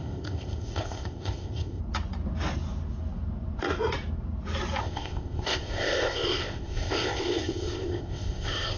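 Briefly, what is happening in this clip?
Handling noise from hands working a crocheted yarn circle: a few sharp clicks and taps.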